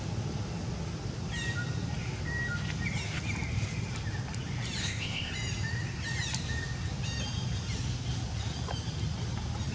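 Wild birds chirping and whistling in short high notes, some held and some sliding downward, over a steady low rumble of outdoor background noise, with a short squeak near the end.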